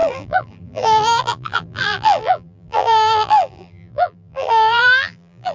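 A five-month-old baby laughing hysterically in a series of high-pitched bouts, each under a second, with short breaths between them.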